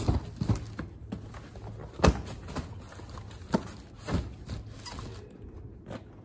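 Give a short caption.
Cardboard parcels being handled and set down in the back of a van.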